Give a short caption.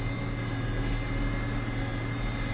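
International 7288 2+2 tractor's diesel engine running steadily under load while pulling a six-bottom plow, heard from inside the cab, with a steady high whine over the drone.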